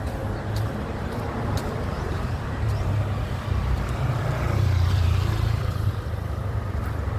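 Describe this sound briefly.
Street traffic noise: cars passing on a city road.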